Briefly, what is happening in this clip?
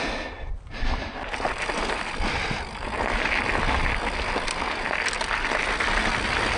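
Electric mountain bike ridden over a rough, stony trail: tyres crunching on rocks and the bike rattling over bumps, with wind rumbling on the microphone.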